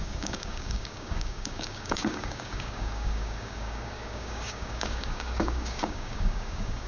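Silicone spatula stirring thick madeleine batter in a stainless steel bowl: scattered soft taps and scrapes against the bowl, the clearest about one and a half seconds in. The batter is being stirred gently after resting, to knock the air out of it.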